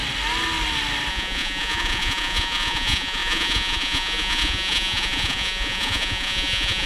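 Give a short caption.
Yamaha SX Viper 700 triple two-stroke snowmobile engine under a rider's throttle.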